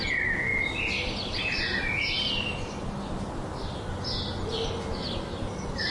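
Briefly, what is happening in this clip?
Several birds singing.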